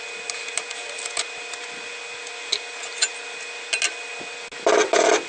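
Hands handling a thin aluminium sheet and double-sided tape on a chipboard CNC bed: scattered light clicks and taps, then a loud double scraping rush about four and a half seconds in. A steady faint hum runs underneath.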